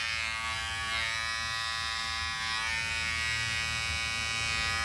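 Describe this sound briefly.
Cordless electric hair clipper running with a steady buzz, its blade cutting beard hair as it is drawn over the chin and jaw.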